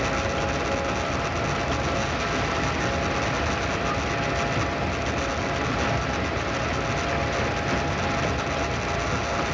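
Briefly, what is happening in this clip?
Diesel locomotive X31 heard from inside its cab while rolling through a yard: the engine runs with a steady drone and the wheels run over the track and points.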